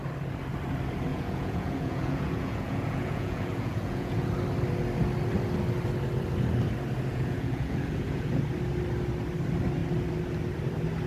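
Steady room ventilation hum with a few faint held tones, an even background noise with no distinct events.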